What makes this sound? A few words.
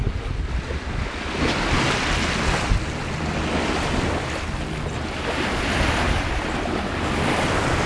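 boat wake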